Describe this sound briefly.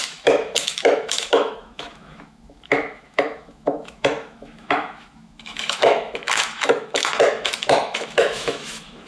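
Irregular clicks and knocks of small wooden strips against a chipboard shelf panel as they are pressed and glued into its cut edge, coming in dense clusters.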